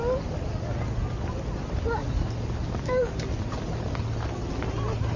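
Children's voices and short calls a little way off, with rising, high-pitched inflections, over a steady low rumble of outdoor background noise.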